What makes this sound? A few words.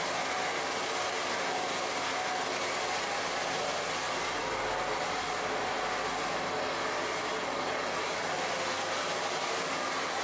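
hair dryer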